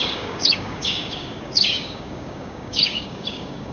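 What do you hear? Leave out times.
A bird chirping over and over.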